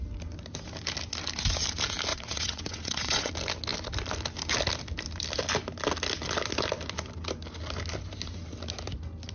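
The metallised plastic wrapper of a 2023 Topps Series 2 baseball card pack being torn open and crinkled by hand: a dense run of crackles and rips, heaviest in the middle and thinning near the end.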